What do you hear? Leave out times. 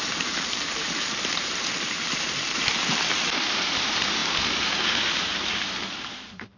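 Freshly grilled bacon-wrapped enoki mushrooms sizzling in a baking dish.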